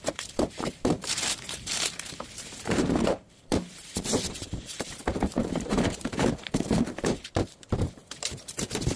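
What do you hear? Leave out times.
Handling noise from unpacking a wooden ammunition crate: repeated knocks and thunks of wooden spacers and cylindrical cases being lifted out and set on a table, with paper rustling and tearing between them. The knocks come irregularly.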